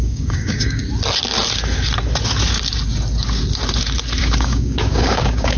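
Knife cutting bamboo shoots at the base of a bamboo clump: irregular crunching cuts and scrapes through the fibrous shoots, with dry bamboo sheaths and leaves crackling.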